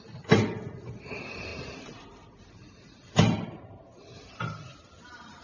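Sharp knocks on the stainless steel hopper and auger screw of a powder filling machine during fitting of the screw: two loud ones about three seconds apart, each ringing briefly, and a lighter one near the end.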